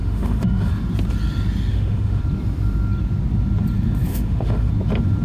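Steady low mechanical rumble, with a couple of light metallic clicks from a brass valve core removal tool being handled on an AC service valve.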